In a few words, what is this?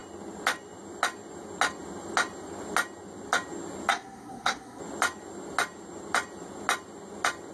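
hammer on anvil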